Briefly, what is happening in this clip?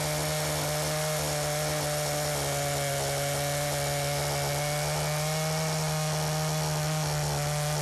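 Poulan Pro 42cc two-stroke chainsaw idling.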